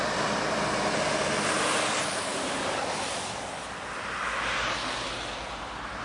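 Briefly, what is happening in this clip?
Road traffic passing on a highway: several vehicles go by one after another, each swelling with tyre and engine noise and fading away.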